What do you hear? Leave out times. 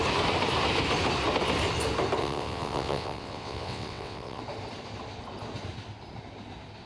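Train of high-capacity parcel vans passing at speed, its wheels clattering over the rail joints with a steady loud rumble.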